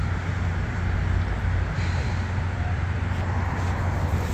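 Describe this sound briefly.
Steady road traffic: cars passing on a busy multi-lane road, a continuous wash of tyre and engine noise over a low steady hum.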